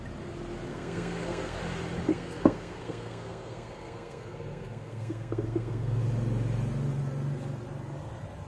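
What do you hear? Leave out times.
Plastic snail-type motorcycle horns and alligator-clip test leads being handled.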